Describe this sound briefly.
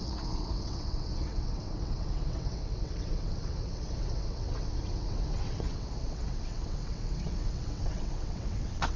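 A steady, high-pitched chorus of insects over a low background rumble.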